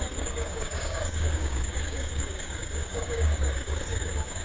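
Low, uneven background rumble, with a faint high steady tone above it.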